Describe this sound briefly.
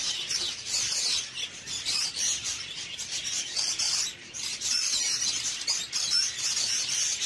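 Many small caged birds chirping and chattering at once, a dense, unbroken twittering.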